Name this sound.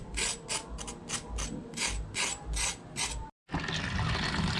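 knife and tap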